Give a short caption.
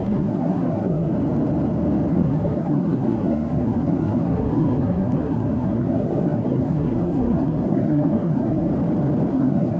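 Steady cabin noise of a Boeing 737-800 in cruise, heard from inside the cabin: an even, unchanging drone of its engines and airflow, with a faint steady hum under it.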